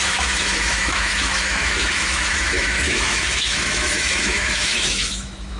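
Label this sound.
rushing noise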